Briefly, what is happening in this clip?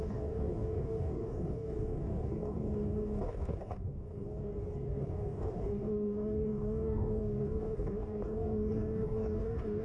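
Ride noise from a moving vehicle on a bike path.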